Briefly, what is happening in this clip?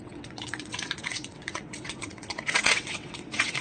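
Continuous crinkling and rustling of something being handled, with many small clicks and knocks.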